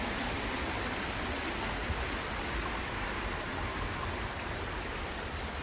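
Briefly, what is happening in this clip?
Steady hiss of outdoor ambience with an uneven low rumble underneath, and no distinct sounds standing out.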